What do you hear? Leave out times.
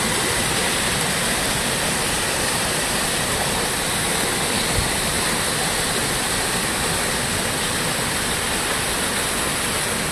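Steady rush of a rocky stream, water spilling in a small cascade between boulders.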